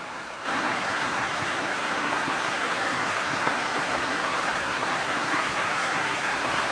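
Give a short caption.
Waterfall.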